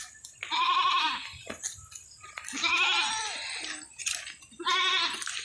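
Goat bleating three times, each call wavering and under a second long, about two seconds apart.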